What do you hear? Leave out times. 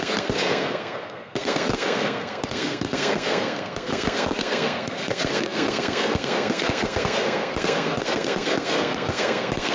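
Aerial fireworks display in full barrage.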